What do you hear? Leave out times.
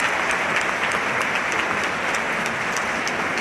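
Large audience applauding.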